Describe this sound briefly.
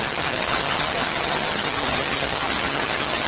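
Steady rain falling, an even hiss with no words over it.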